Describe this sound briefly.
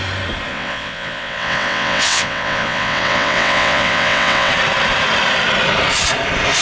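Metal being cut through to remove a wheel's lug nut whose stud spins freely and won't let the nut come off.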